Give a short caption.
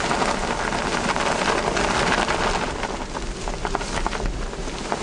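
Strong hurricane wind and driving rain, a steady rush of noise.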